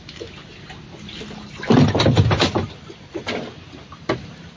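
Knocks and clatter of gear being handled against a small boat's floor and hull: a loud tangle of thumps about halfway through, then a few lighter knocks. A faint steady low hum runs underneath until the thumps begin.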